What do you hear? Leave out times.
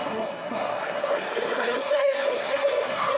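Red Bull RB7 Formula One car's Renault V8 held at high revs in a steady high-pitched note.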